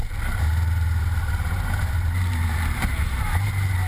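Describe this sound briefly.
Motorcycle engine running steadily at road speed, under a heavy rush of wind over the microphone and spray hiss from the wet road.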